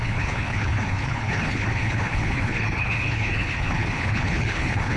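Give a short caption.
Wind rushing over the microphone of a camera riding on a tandem bicycle as it descends at speed: a steady low rumble.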